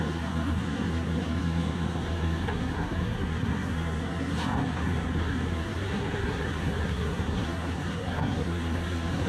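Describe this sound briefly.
Heavy diesel engines running steadily, from a Caterpillar 320D excavator and a loaded dump truck, with a few sharp metallic knocks.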